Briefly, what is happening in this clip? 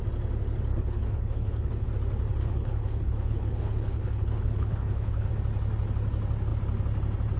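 Heavy truck diesel engine idling steadily with an even low throb.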